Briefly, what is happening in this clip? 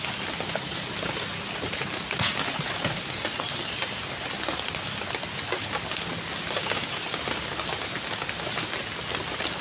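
Steady high-pitched insect drone of tropical forest, with faint rustling and small clicks of leaves and twigs being handled on the forest floor.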